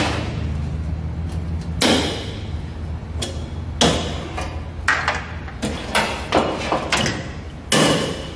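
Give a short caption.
A hand-made sheet-steel patch panel knocking and clanking against the body of a 1963 IH Metro-Mite step van as it is pushed into place at the wheel arch for a test fit. There are about a dozen irregular knocks of thin sheet metal, some ringing briefly.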